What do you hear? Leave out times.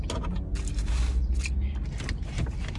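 Close-up chewing with wet mouth clicks and smacks over the steady low rumble of the car.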